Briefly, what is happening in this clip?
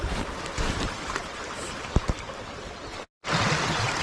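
Footsteps and the rustle of grass and brush as someone walks, with scattered light knocks, over a steady rushing hiss.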